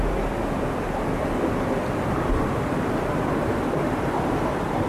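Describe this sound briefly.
Fast, shallow river rushing over rocky rapids, a steady wash of water noise.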